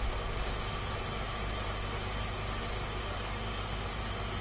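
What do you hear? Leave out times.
Electric hand blender's chopper attachment running steadily, its blade grinding raw almonds, bread and garlic into a paste; a steady motor whine over a grainy hiss.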